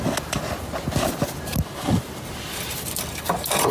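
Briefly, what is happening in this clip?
Scattered sharp metal clicks and clinks as a rusted rear transmission mount, its bolts already out, is worked loose by hand.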